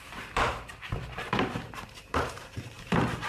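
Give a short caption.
A series of irregular knocks and thumps as a large cardboard speaker box is handled and shifted.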